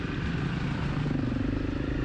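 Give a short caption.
Dirt bike's single-cylinder engine running steadily at moderate revs over a rough trail, its pitch drifting up and down with the throttle.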